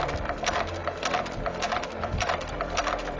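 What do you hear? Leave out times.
Global PA304 P four-needle lockstitch industrial sewing machine stitching.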